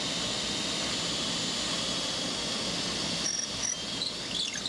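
Handheld electric drill boring a starter hole through plywood, running with a steady whine for about three and a half seconds, then running unevenly near the end.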